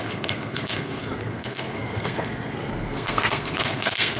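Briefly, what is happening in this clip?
Foil wrapper of a 2024 Topps Museum Collection baseball card pack being torn open and peeled apart by hand, crinkling. A few faint clicks come first.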